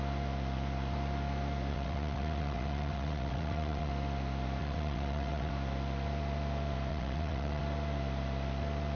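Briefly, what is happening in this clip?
Steady low drone of a helicopter heard from inside its cabin, with a constant whine on top.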